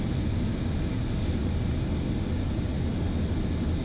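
Steady, low rumbling flight-deck noise of an Airbus A330-200 on final approach with the landing gear down and flaps full.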